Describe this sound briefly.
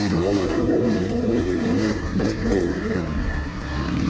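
2011 Yamaha YZ250 two-stroke dirt bike engine being ridden hard, its pitch rising and falling again and again as the throttle is worked on and off.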